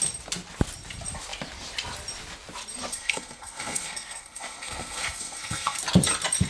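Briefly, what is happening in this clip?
Two German shorthaired pointers, a puppy and an adult, play-fighting: irregular bursts of barks and yips with whimpers between them.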